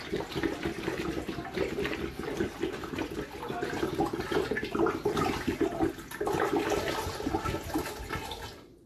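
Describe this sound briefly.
Water pouring from an upturned large plastic bottle into a stainless steel pressure cooker, splashing in the pot.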